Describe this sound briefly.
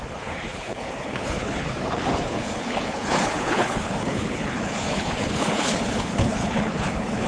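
Wind buffeting the microphone and choppy waves splashing.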